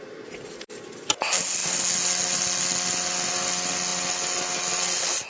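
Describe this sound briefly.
700 W fiber laser welder (XLaserlab X1 Pro) welding steel.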